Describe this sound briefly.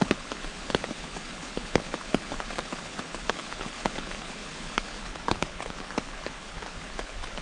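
Rain falling on a tarp overhead: many sharp single drop hits at irregular times over a steady rain hiss.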